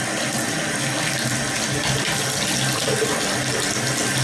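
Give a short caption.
Bathroom tap running in a steady stream into a ceramic washbasin, with small splashes and ticks now and then as a cat paws at the falling water.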